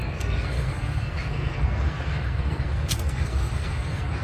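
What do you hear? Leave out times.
Steady low wind rumble on the microphone while nylon pop-up tent fabric rustles as it is shaken out and spread, with a few faint bird calls.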